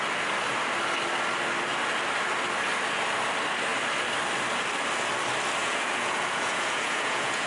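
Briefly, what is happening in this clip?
HO scale model trains running on sectional track, a steady rolling rush of small wheels on rail.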